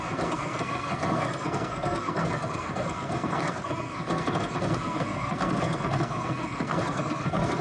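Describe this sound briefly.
Diesel engine of a Shantui SD16 bulldozer running just after a hard cold start in frost.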